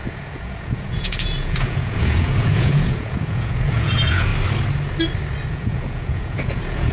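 Sharp plastic clicks and rustling as the back cover of a Redmi 8 phone is pried loose from its frame and lifted off, over a steady low rumble.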